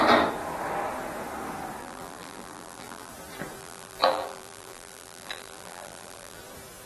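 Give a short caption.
A few scattered knocks and clunks of metal equipment being handled on a concrete floor.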